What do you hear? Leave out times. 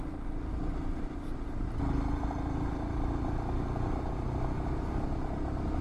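Adventure motorcycle engine running steadily under way, over a low rumble.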